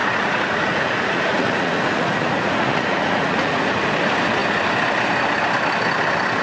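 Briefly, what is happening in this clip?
Former JR East KiHa 40 diesel railcar train pulling out: its diesel engines run and its wheels roll over the rails as the cars pass.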